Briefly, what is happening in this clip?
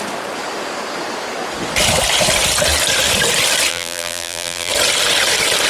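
Water trickling and flowing steadily.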